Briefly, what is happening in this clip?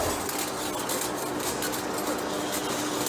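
Large industrial lathe running with a steady low hum while it turns a big steel workpiece. Scattered metallic clicks and clinks come through the hum.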